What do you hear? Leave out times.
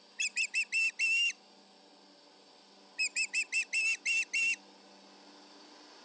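Osprey alarm calls.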